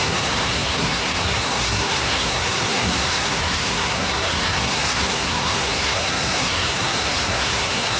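Steady low engine rumble under a constant hiss.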